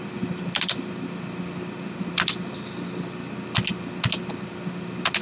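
Buttons on a TI-84 Plus Silver Edition graphing calculator being pressed, heard as a handful of short, sharp clicks at uneven intervals, some in quick pairs, as a wrongly entered tangent value is re-keyed. A faint steady low hum sits underneath.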